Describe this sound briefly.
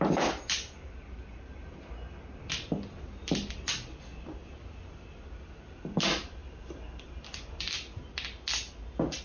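Mahjong tiles clacking as players draw, rack and discard them.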